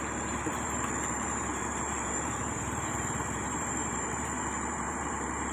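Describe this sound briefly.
Heavy diesel road machinery running steadily: a motor grader working a gravel base course, with road rollers nearby. A constant high-pitched whine sits over the low engine drone.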